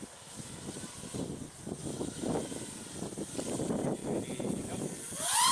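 Walkera Furious 215 racing quadcopter's brushless motors and three-blade props buzzing in flight, growing louder as it comes closer. Near the end a loud whine rises and then falls in pitch as it speeds past fast.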